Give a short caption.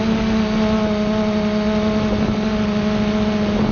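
A camera drone's propellers and motors hum steadily at one pitch.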